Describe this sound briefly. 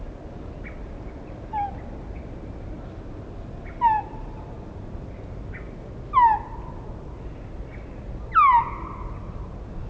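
Osprey calling.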